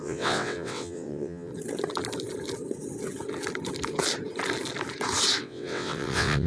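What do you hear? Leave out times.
Hands crumbling, squeezing and scooping slightly damp pure cement powder and moulded cement lumps in a plastic bucket: gritty scraping with many small crunches and crackles as the clumps break apart.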